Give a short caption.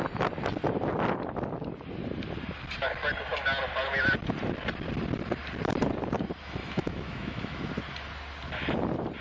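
Wind buffeting the microphone in gusts over the low, steady rumble of a diesel locomotive's engine as it moves slowly along the track.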